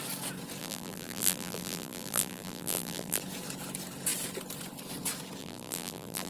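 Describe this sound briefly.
Shovels and hoes scraping and scooping wet concrete during a slab pour, as irregular scrapes and clicks. A steady low machine hum runs underneath.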